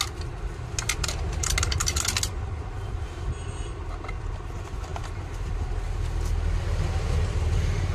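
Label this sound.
iron parts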